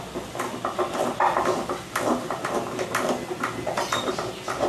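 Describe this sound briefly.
Hand screwdriver driving a screw through an aluminium angle bracket into a wooden base.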